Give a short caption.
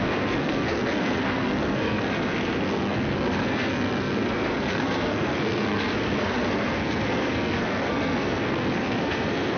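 Union Pacific intermodal freight train's double-stack container cars rolling past: a loud, steady rumble of steel wheels on rail, with clicks from the wheels.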